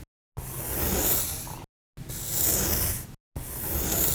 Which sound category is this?
Sound effects > Objects / House appliances